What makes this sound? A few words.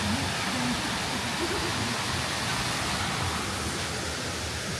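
waterfall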